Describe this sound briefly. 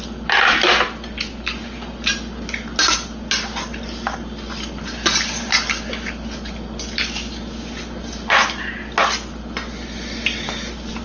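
Scattered clinks and knocks of metal spoons and ceramic bowls on a wooden table, a dozen or so.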